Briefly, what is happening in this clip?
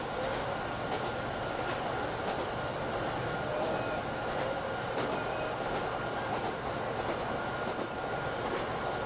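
Passenger train running along the track, heard from inside the carriage: a steady rumble of wheels on rail with frequent sharp clicks over rail joints and a faint steady whine.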